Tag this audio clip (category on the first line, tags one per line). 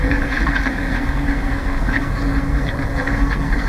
Soundscapes > Nature
sound-installation
artistic-intervention
raspberry-pi
Dendrophone
data-to-sound
nature
modified-soundscape
natural-soundscape
phenological-recording
soundscape
field-recording
alice-holt-forest
weather-data